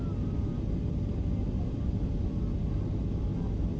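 Steady cabin noise inside a jet airliner on descent: the low rumble of the engines and rushing air, with a faint steady hum.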